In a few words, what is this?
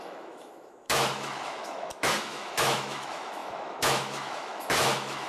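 pistol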